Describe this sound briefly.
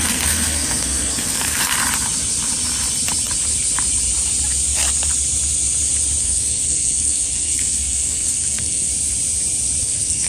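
Outdoor ambience: a steady high hiss over a low rumble.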